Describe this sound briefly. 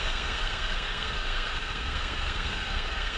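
Wind buffeting the microphone together with the rolling noise of a speed trike's wheels on asphalt at speed on a downhill run.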